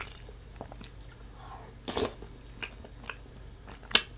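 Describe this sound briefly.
Close-miked eating sounds: chewing with scattered wet mouth clicks.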